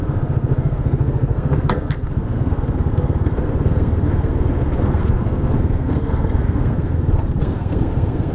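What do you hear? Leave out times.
Motorcycle engine running steadily while under way.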